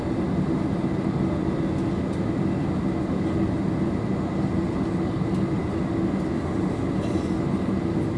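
Steady cabin drone inside a Boeing 747-400 standing on the ground with its jet engines idling: an even rush with a low hum and a faint high whine.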